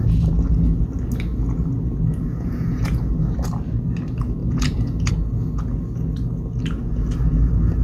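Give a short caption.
Close-up chewing and biting of soft taro fudge: wet mouth clicks and smacks scattered throughout, over a low steady hum.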